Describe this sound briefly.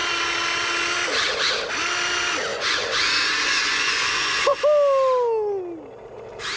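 Electric motors and gearboxes of a Huina 1593 RC excavator whining as its tracks and arm move, the pitch stepping up and down with each control input.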